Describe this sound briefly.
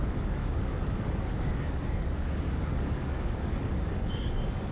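Park ambience: a steady low rumble, with a small bird chirping short high notes in twos and threes through much of it.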